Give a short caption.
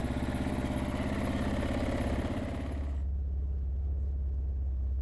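Kawasaki KLR 650's single-cylinder four-stroke engine running steadily at idle.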